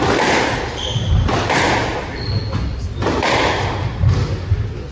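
Squash ball being struck by rackets and hitting the court walls during a rally: sharp cracks every second or so, each ringing on in the hall, with a deeper thud near the end.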